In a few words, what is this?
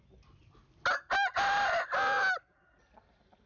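rooster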